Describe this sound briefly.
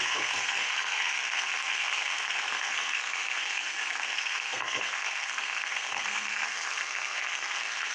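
Pieces of goat heart sizzling steadily in hot vegetable oil in a thick-walled cast-iron frying pan, with a couple of faint knocks from a metal spatula stirring them.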